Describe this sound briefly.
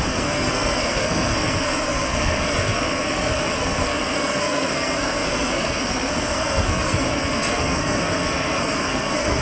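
Diesel engine of a truck-mounted Putzmeister concrete boom pump running steadily, driving the hydraulics while the boom unfolds.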